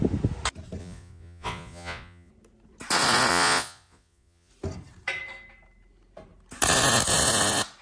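Workshop tool sounds: a few light knocks and clicks, then two abrupt bursts of steady hiss about a second long, a few seconds apart.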